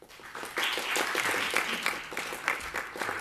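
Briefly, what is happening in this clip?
Audience applauding. A few scattered claps come first.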